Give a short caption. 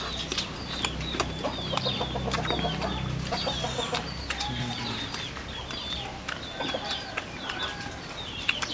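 Chickens clucking.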